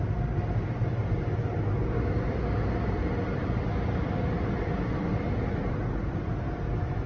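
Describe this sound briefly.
Automatic tunnel car wash heard from inside the car's cabin: water spraying and sheeting on the glass while cloth mitter strips and wrap brushes wash the car, over a steady machinery rumble with a faint motor whine.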